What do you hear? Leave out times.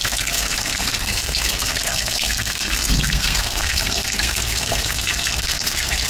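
Small forest stream flowing, a steady trickling and splashing.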